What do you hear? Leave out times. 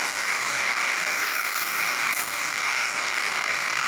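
MIG welding arc running steadily as a bead is laid on square tubing: a continuous, even crackle and hiss that starts abruptly.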